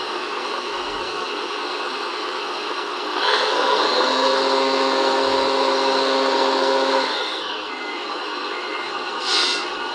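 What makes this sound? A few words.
electric motor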